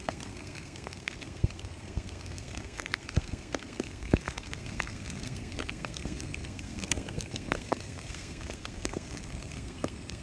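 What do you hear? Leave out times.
Rain falling: a steady hiss with sharp, irregular taps of drops landing close by.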